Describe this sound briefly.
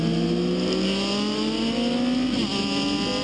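Racing motorcycle engine heard from onboard, accelerating hard.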